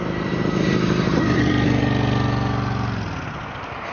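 A motorcycle passing by: its engine note grows louder over the first two seconds, then drops slightly in pitch and fades away.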